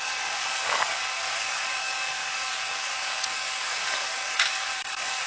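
Steady buzzing hum, with a few faint clicks and taps as hands work on a bare engine block.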